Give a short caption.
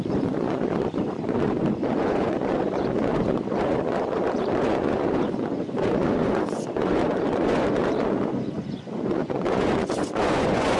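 Strong wind buffeting the microphone.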